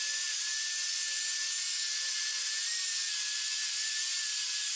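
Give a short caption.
Small angle grinder running with a steady high whine while grinding the steel of a blacksmith's leg vise.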